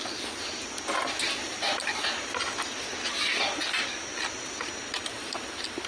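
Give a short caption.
Utensil stirring thick rice-flour dough in a steel pot, giving scattered soft scrapes and light clinks against the metal.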